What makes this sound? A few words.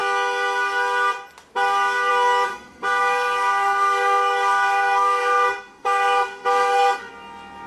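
car horn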